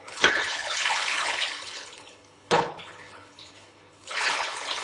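Water poured from a jug into a pot of karhi batter of yogurt and gram flour, in two pours: a longer one and then a short one near the end. A sharp knock falls between them.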